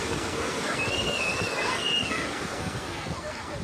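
Ocean surf breaking and washing up a sandy beach in a steady rush. About a second in, a person gives one long high-pitched call that lasts over a second.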